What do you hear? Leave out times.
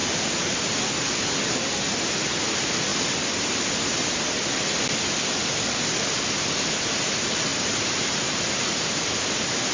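Steady, even rush of a waterfall's falling water, unchanging throughout.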